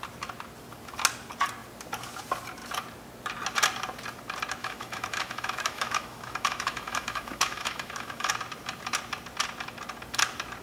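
Quick strings of small hard-plastic clicks and taps as a power window master switch is pressed and worked into its plastic door-panel bezel with a Phillips screwdriver, with a few sharper clicks standing out.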